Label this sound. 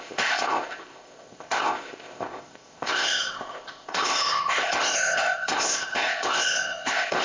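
gunshots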